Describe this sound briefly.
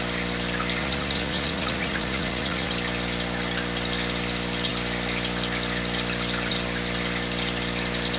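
Aquarium pump humming steadily, with water bubbling and trickling.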